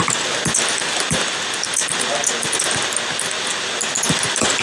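Typing on a computer keyboard: faint, irregular key clicks as a sentence is typed.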